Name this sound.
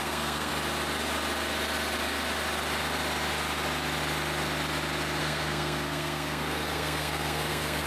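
sawmill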